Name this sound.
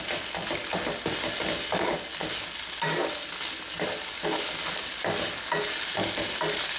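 frying onions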